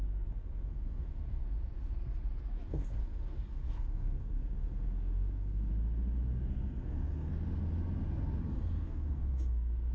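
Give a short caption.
Troller 4x4 being driven, heard from inside the cabin: a steady low engine and road drone whose pitch shifts a few times as the speed changes.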